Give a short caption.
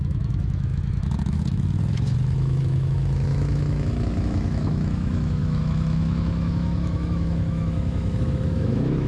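ATV engine heard from on board the quad, running under load on a dirt trail with the throttle opening and easing off.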